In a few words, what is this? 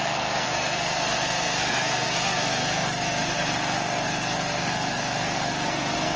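drain jetter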